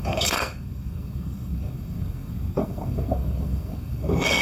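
3D-printed PLA plastic screw parts being handled and fitted together. There is one sharp click about half a second in and a few faint ticks around three seconds. Near the end comes a short scraping rub as a printed part slides onto the threads.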